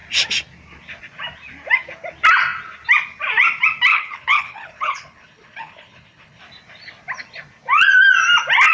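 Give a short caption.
A pack of hunting dogs yelping and barking in short, high-pitched bursts.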